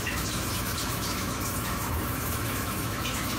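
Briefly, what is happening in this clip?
Kitchen tap running while hands are washed under it, with a few small clicks and splashes.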